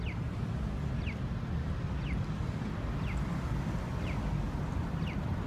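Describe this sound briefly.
City street noise from passing traffic.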